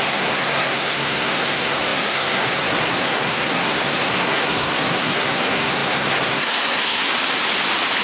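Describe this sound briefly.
Rushing water of a rocky river's rapids and a small waterfall, a steady rush that jumps in level at several abrupt cuts.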